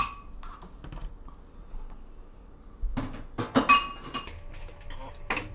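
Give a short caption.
Spoon and ceramic bowl clinking as thick chili-pepper sauce is scraped out into a dish.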